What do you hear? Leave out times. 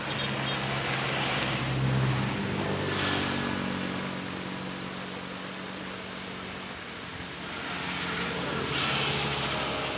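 Motor vehicles passing on a road.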